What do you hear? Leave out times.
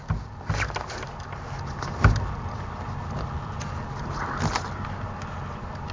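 Sailcloth rustling and crinkling by hand as a lace line is worked through the sail's grommets around a wooden gaff. A few sharp knocks stand out.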